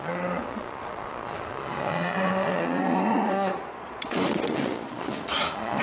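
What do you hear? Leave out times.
A calf bawling while restrained in a metal cattle crush.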